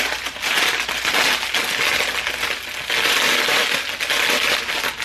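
Clear plastic packaging crinkling and rustling in irregular bursts as clothes are handled and pulled out of it, loudest a little past the middle.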